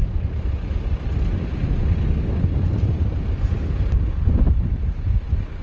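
Gusting wind buffeting the microphone: a loud, uneven low rumble that rises and falls.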